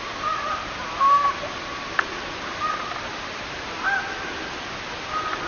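A bird calling in short, clear notes, several times over a few seconds, over a steady hiss. There is one sharp click about two seconds in.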